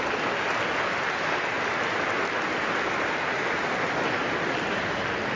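Audience applauding: steady, dense clapping that eases off at the very end.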